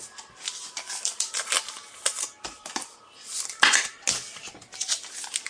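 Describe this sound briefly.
Foil trading-card pack wrappers and cards being handled: scattered crinkles, rips and clicks at irregular intervals.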